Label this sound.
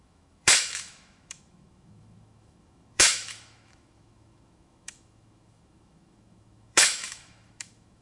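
air pistol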